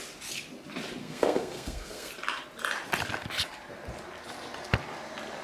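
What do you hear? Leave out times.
Cavalier King Charles spaniel crunching dry kibble taken from a hand.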